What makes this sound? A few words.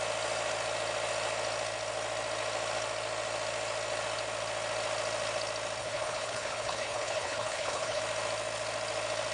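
tractor engine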